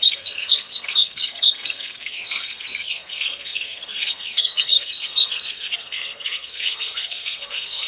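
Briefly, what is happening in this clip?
A dense chorus of small songbirds chirping and twittering without pause.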